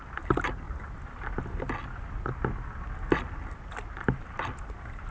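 Scattered sharp clicks and knocks from hands working a cast net, picking fish out of the mesh, over a steady low rumble.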